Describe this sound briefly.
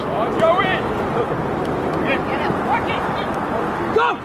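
Rugby players and sideline spectators shouting short, unclear calls during open play, one after another, over a steady outdoor background noise.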